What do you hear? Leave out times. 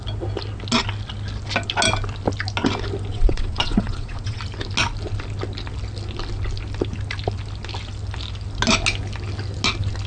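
Close-up eating sounds of a man working through a meatball and noodle soup: chewing, wet mouth noises and scattered short clicks of chopsticks and a spoon against a glass bowl, over a steady low hum.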